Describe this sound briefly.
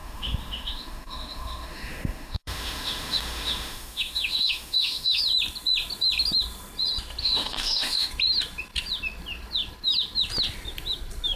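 Newly hatched blue-egg-layer chicks peeping.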